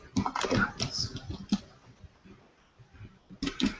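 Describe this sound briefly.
Computer mouse and keyboard clicks in quick clusters.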